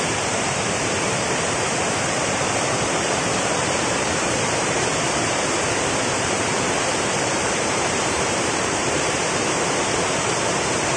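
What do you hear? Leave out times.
Steady rush of water from a waterfall and its stream, an even hiss with no breaks.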